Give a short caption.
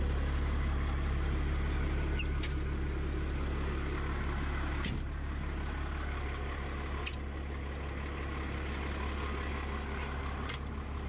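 A fire pumper's Cummins diesel engine idling steadily, with a few sharp clicks and knocks over it.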